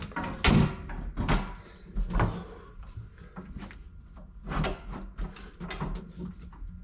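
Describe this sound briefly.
Irregular metallic clinks and knocks of hands and a tool working the nuts and bolts around the bolted steel cover plate of a steel boat's built-in diesel tank.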